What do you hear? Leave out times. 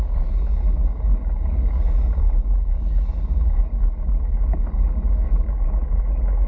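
Wind buffeting the microphone of a camera mounted on a moving road bicycle: a steady, loud low rumble.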